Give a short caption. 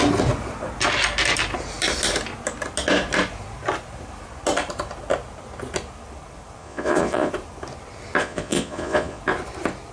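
Plastic K'nex rods and connectors clicking and clattering as they are snapped together and handled on a wooden tabletop: irregular sharp clicks with short pauses between them.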